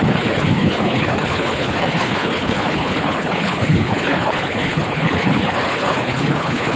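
Wind buffeting the microphone in gusts over a steady rush of water and boat noise, as heard from a boat on open water.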